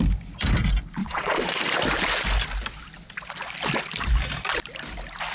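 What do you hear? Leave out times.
A hooked bass thrashing and splashing at the surface beside the boat, in several bouts.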